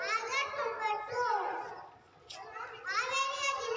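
A young boy speaking into a handheld microphone, with a short pause a little past halfway.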